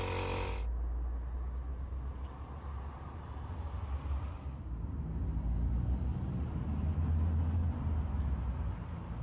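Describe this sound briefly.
HVLP spray gun spraying ACF50 anti-corrosion fluid.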